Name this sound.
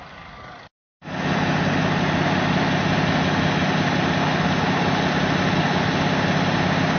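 truck engine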